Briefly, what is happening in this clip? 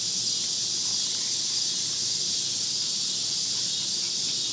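Steady, unbroken high-pitched drone of cicadas calling.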